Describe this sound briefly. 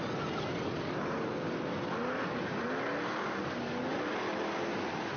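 Lifted pickup truck engine running under load as it drives through mud and water, its pitch rising and falling with the throttle over a steady rush of noise.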